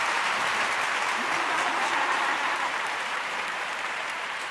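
Applause, a dense steady clapping that starts abruptly and holds at an even level.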